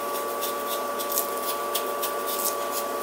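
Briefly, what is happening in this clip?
Yanagiba knife blade paring a continuous paper-thin sheet from a daikon radish (katsuramuki): a faint, irregular crisp ticking as the edge shaves through the radish, over a steady hum.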